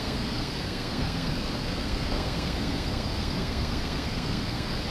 Ascolto il tuo cuore, città. I listen to your heart, city. Several chapters **SCROLL DOWN FOR ALL RECORDINGS** - Stille Nacht Dicembre 2020 in the time of COVID19: soundscape.
"Stille_Nacht_Dicembre_2020 in the time of COVID19": soundscape.
Chapter CXLVI of Ascolto il tuo cuore, città. I listen to your heart, city
Monday, December 14th 2020. Fixed position on an internal terrace at San Salvario district Turin, more then five weeks of new restrictive disposition due to the epidemic of COVID19.
Four recording of about 6’ separated by 7” silence; recorded between at 11:07 p.m. at 23:46 p.m. duration of recording 24’20”